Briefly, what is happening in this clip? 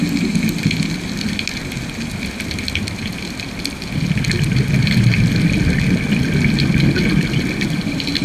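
Underwater sound of a scuba diver breathing through a regulator.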